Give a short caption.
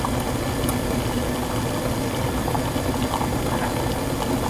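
Water at a rolling boil in a glass beaker over a Bunsen burner, a steady low bubbling with faint scattered ticks.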